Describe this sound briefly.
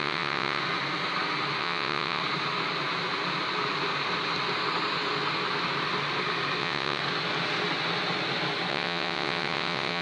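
Electric kettle heating water.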